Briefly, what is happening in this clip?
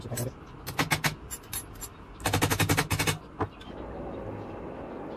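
Claw hammer striking metal draw-latch brackets on a metal plate to flatten them. Separate sharp metallic blows.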